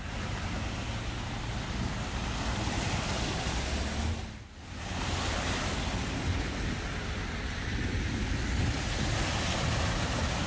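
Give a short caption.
Storm water gushing from a drain outfall into the sea, a steady rush of water. Later comes steady wet-weather noise of water and passing traffic on a flooded road.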